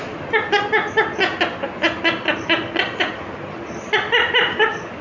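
Pet parakeet giving a quick run of short, high, laugh-like chuckling calls, about four or five a second, then after a pause a shorter run near the end.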